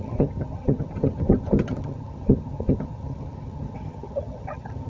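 A car seatbelt being pulled out and worked at its buckle: a run of short knocks and clicks over the first three seconds or so, then quieter.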